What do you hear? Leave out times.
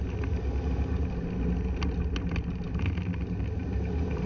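Small Honda scooter riding steadily along a road, its engine humming over road and wind rumble picked up by a camera mounted low on the scooter.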